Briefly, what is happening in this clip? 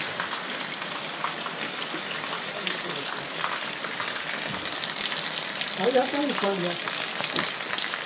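Heavy rain falling steadily, an even, dense hiss.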